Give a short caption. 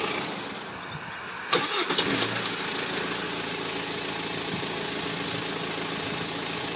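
Car engine running steadily with road noise, heard from inside the moving car through the open passenger window.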